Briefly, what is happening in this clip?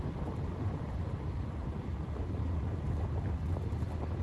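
Steady wind rush and road noise from a vehicle moving at speed along a highway, with a continuous low rumble.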